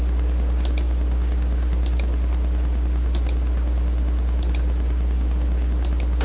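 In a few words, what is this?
computer mouse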